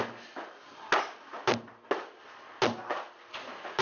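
Repeated heavy thuds of workout strikes or slams in a gym, about six irregular hits in four seconds, each with a short echo.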